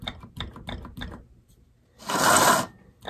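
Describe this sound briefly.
Hands working the chain and bar of a Homelite Super XL-130 chainsaw.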